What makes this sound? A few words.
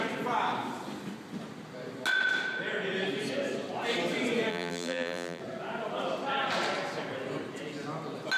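baseball bat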